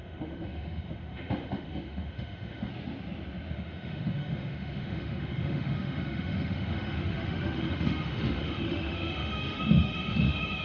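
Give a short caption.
Merseyrail Class 777 electric multiple unit approaching and running past: a rumble that grows steadily louder.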